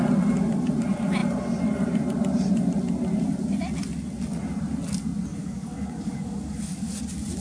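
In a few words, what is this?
vehicle engine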